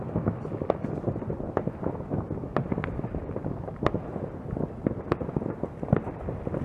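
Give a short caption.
Many distant fireworks going off at once across a town: a continuous rumbling din of bangs and crackles, with frequent sharper single reports standing out from it.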